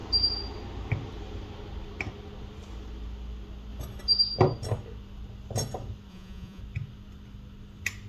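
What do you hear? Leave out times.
Small, scattered clicks and taps of repair tools on an iPhone 11 being opened for a screen replacement.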